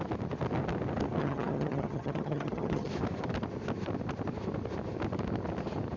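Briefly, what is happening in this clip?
Steady wind rushing over the microphone, with the rumble of a moving vehicle underneath.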